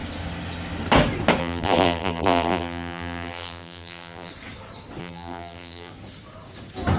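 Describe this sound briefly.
Steady insect drone.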